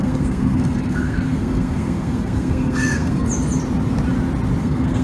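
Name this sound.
crow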